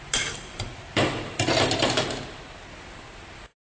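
A metal skimmer knocking against the rim of a clay pot as sweet potato balls are tipped into coconut milk: two sharp knocks about a second apart, then a second or so of softer clattering and splashing.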